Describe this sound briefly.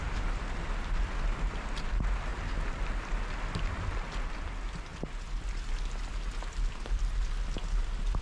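Rain falling steadily: an even hiss with scattered sharp drop ticks.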